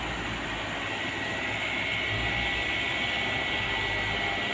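Heavy diesel truck engine running hard under full load, towing a stalled truck up a steep grade. A high steady whine joins the engine noise about two seconds in.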